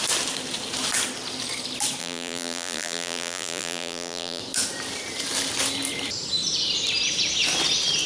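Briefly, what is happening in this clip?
Hatchet chopping a branch laid across a log.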